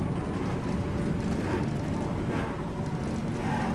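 Interior running noise of an MTR Tung Chung Line K-train: a steady, even rumble of wheels on track and running gear, with a faint steady hum above it.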